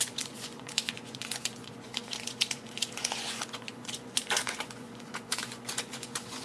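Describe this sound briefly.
Foil trading-card pack wrapper being torn open and crinkled by hand.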